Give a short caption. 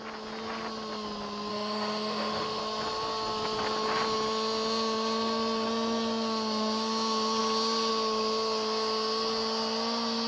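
Sport motorcycle engine held at high revs during a burnout, its pitch steady and edging up, over the hiss of the spinning rear tyre.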